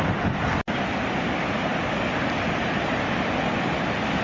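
Steady rushing noise of a river in flood, fast water running over its banks, with a brief dropout about half a second in.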